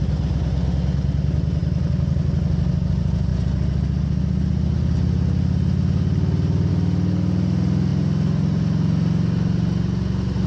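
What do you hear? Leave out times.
Harley-Davidson Road King's V-twin engine running on the move, its pitch rising as it accelerates.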